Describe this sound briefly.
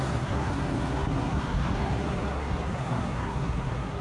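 Road traffic on a city street.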